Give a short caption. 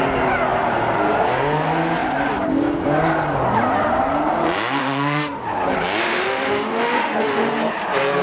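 Drift cars' engines revving hard up and down while the tyres squeal and skid in slides.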